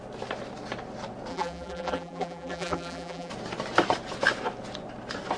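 Cardboard packaging being handled and opened by hand: irregular rustling, scraping and light clicks, with a couple of sharper knocks about four seconds in.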